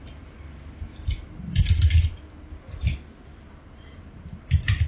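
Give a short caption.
Computer keyboard typing: scattered key clicks in short runs.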